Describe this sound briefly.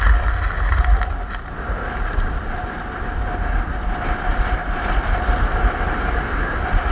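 Skis sliding and scraping over groomed snow on a downhill run.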